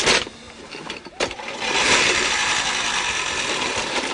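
Old push reel lawnmower rolling over grass, its spinning reel blades whirring steadily against the cutter bar. There is a sharp clatter at the start and a short knock about one and a half seconds in.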